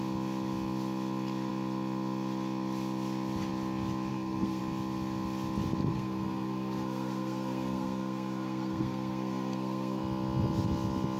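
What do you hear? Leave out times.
Motor-driven sprayer pump running at a steady pitch.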